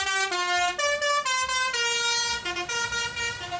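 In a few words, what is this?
bus horn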